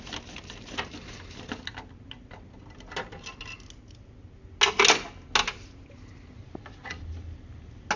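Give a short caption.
Scattered clicks, taps and rattles of plastic and metal parts as tray 1 of an HP LaserJet M725 printer is taken apart by hand with a screwdriver.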